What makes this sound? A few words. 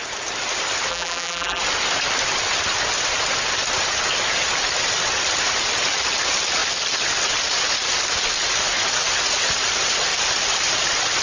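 rain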